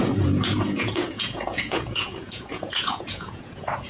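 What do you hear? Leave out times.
Fingers mixing and squishing water-soaked rice (panta bhat) in a steel plate, with close chewing.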